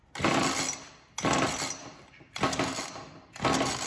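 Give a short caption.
Ryobi two-stroke chainsaw being pull-started with the choke on.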